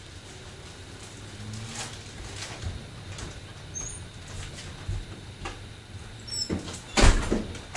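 Low steady hum with scattered faint knocks of someone moving about out of view. Near the end comes one loud thump, followed by footsteps on a brick floor as a person walks back in.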